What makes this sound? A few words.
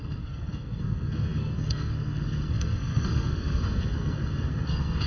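wind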